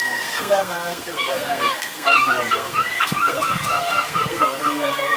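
A flock of birds calling, many short repeated calls that overlap, growing busier from about two and a half seconds in.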